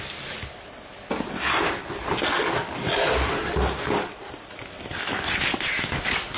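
Folded paper playmat rustling and scraping as it is slid out of a cardboard toy box and unfolded, with a couple of dull knocks about four seconds in and sharp paper crackles near the end.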